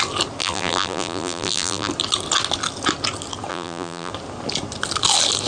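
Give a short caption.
Crispy KFC fried chicken being bitten and chewed close to a clip-on microphone: irregular crunches of the breaded coating with chewing between.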